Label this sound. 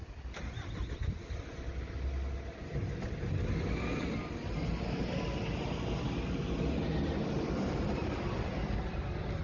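vehicle engine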